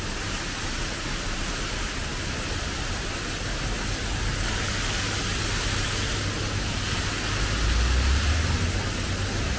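Outdoor city ambience: a steady low rumble with a light hiss over it, swelling louder for about a second around seven and a half seconds in.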